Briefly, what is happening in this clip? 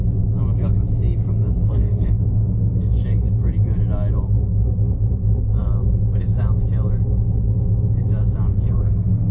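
Supercharged 6.2 L LT4 V8 of a C7 Corvette Z06, heard from inside the cabin running steadily while driving.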